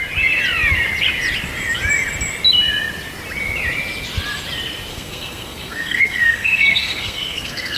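Birdsong: small birds singing overlapping chirps and quick whistled phrases over a faint outdoor background.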